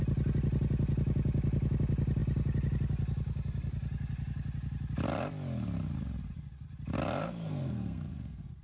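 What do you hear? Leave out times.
2022 Yamaha R7's 689 cc parallel-twin engine idling and being revved on the stand.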